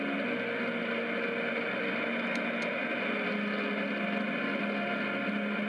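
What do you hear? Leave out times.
Shortwave AM reception on 6160 kHz through a JRC communications receiver's speaker: steady static hiss cut off above about 5 kHz.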